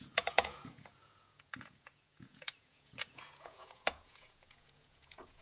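Spring clip being worked off a rubber PCV hose with a hand tool: scattered light metallic clicks and scrapes, irregular and faint, with a few sharper clicks about half a second in and again a little past the middle.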